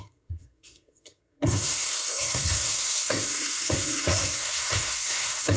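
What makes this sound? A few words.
water tap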